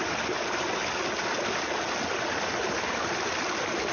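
Steady running water of a creek, cutting off abruptly near the end.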